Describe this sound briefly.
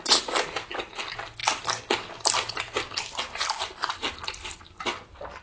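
Close-miked eating: instant black bean noodles (Chapagetti) being slurped and chewed with wet smacking and crunching, broken by a few brief pauses.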